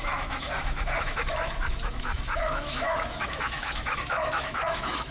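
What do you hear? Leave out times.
A dog panting, quick rhythmic breaths through an open mouth.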